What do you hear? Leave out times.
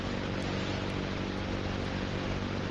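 Steady hiss with a low electrical hum under it, the noise floor of an old film soundtrack, with no distinct sound standing out.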